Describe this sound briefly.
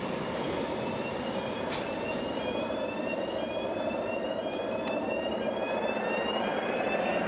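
Loaded grain hopper wagons rolling past with a clickety-clack of wheels over rail joints and a run of short rising squeals.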